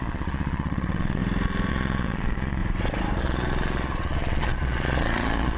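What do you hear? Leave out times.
A 125cc four-stroke pit bike engine running, its pitch rising and falling with the throttle.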